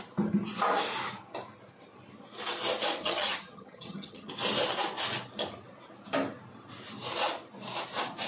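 Skin being peeled off a bottle gourd: a blade scraping along the rind in about half a dozen strokes of uneven length.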